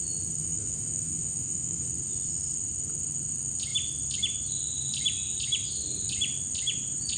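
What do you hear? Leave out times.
Steady high-pitched drone of insects.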